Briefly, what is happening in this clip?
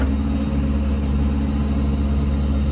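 Ford F550's 6.7 Power Stroke V8 diesel running steadily with the PTO engaged, driving the bucket truck's hydraulic pump. The sound is low and even, with no change in pitch or level.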